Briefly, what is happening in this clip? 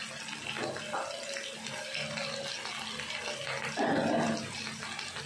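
Sliced onions and green chillies sizzling steadily in hot oil in a wok.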